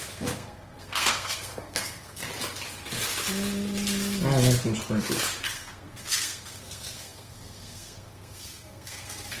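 Plastic sprinkle bag crinkling and sprinkles scattering onto a cookie, in short irregular rustles. A person hums a short held note and murmurs about three and a half seconds in.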